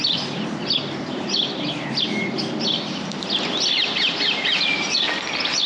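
Small birds singing, a busy run of short, quick chirps and twitters, over a low steady background hum.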